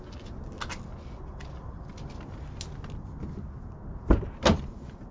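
Driver's door of a 2007 Hummer H2 being opened by its outside handle: two sharp clunks close together, about four seconds in, as the latch releases and the door comes open.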